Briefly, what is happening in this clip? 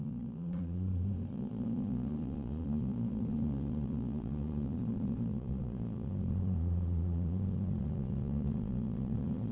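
Volkswagen Touareg's V10 TDI twin-turbo diesel engine pulling under acceleration, heard from inside the cabin.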